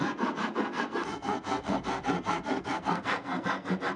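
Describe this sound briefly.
A hand tool working wood.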